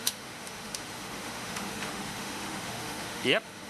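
A few small plastic clicks as a Toyota Echo airbag clock spring's housing and connector are worked apart by hand, over a steady background hum; a short spoken "yep" near the end.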